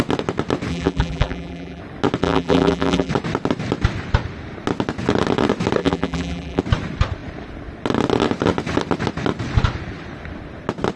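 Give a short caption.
Daytime aerial fireworks: shells burst overhead into showers of small reports, heard as repeated salvos of rapid crackling.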